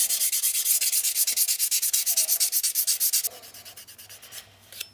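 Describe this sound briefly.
Hand scrubbing the etched surface of a feather Damascus hatchet head in a bucket of liquid to clear the etch residue and bring out the pattern. It comes as three long spells of a loud, fast rubbing hiss, with quieter wet handling and small splashes between them.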